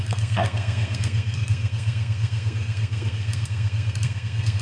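Steady low hum with faint, scattered computer mouse and keyboard clicks.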